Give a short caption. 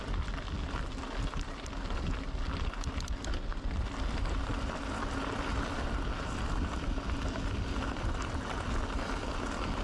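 Mountain bike rolling over a gravel track, the tyres crunching with many small clicks and rattles under heavy wind buffeting on the microphone.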